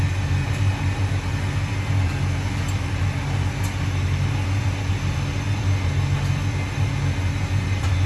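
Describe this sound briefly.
Hotpoint Reversomatic 9327 vented tumble dryer running on its low heat setting: a steady, low rumble from the motor and turning drum.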